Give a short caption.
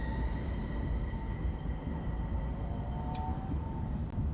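Electric streetcar of the Kumamoto City Tram running along the rails with a steady rumble.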